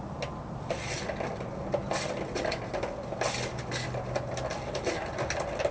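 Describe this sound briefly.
A kitten clawing and pawing at a round plastic cat scratcher with a cardboard scratch pad.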